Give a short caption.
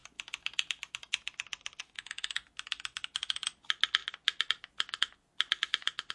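Keychron Q3 TKL mechanical keyboard, modded with lubed and filmed Alpaca linear switches and GMK Apollo keycaps, being typed on and pressed key by key.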